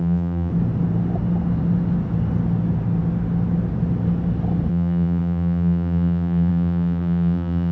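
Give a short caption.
John Deere 2066 combine harvester cutting and threshing a cereal crop, its engine and threshing gear running with a steady, even drone.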